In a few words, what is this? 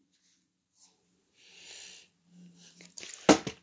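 plastic bottle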